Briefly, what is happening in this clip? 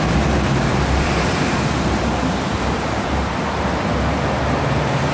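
Steady low mechanical hum and rumble.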